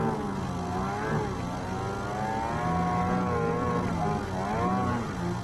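Ski-Doo Summit 600 HO E-TEC snowmobile's two-stroke twin engine, its revs rising and falling over and over under throttle in deep snow, then settling to a lower, steadier note near the end.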